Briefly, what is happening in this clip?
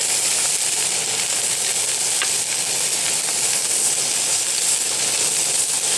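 Food sizzling in a hot pan.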